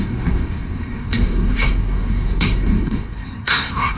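Metal spoon scraping and knocking against a wok as sesame seeds are stirred while dry-roasting with no oil: a few light scrapes, then one sharp knock near the end.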